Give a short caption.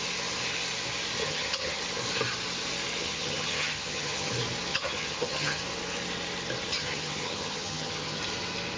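Prawns sizzling in hot oil with onion-tomato masala, stirred with a steel ladle. A steady frying hiss runs throughout, with the ladle scraping and clicking against the pot now and then.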